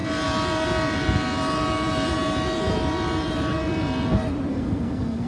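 Loaded covered hopper cars of a freight train rolling past with a steady rumble. Starting about half a second in, a held ringing tone made of several pitches sounds for about four seconds over the rumble, then stops.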